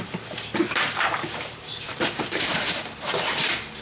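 Rustling and clacking as craft supplies are rummaged through and a plastic blister pack of ink pads is picked up, a handful of irregular short noises.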